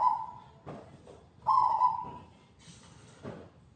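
Zebra dove (perkutut) cooing: two loud coos about two seconds apart, each roughly half a second long with a fading tail.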